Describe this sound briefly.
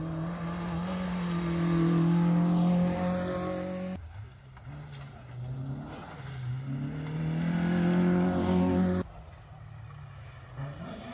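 Rally car engines on a gravel forest stage, each accelerating hard out of a bend with its note rising in pitch.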